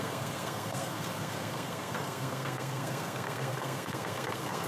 Ave, Ridgewood, NY, USA - Gentle rain, Ridgewood
New York, USA